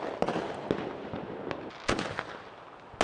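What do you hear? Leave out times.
Aerial fireworks firing in a continuous series.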